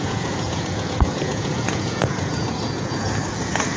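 Open-air background noise, a steady even hiss, broken by two sharp knocks about a second apart, the second louder.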